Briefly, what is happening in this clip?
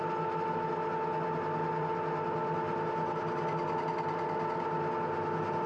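Metal lathe running at a steady speed with its four-jaw chuck spinning a steel bar, giving an even machine whine made of several steady tones.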